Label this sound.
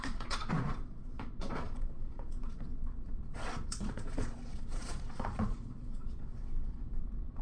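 plastic wrapper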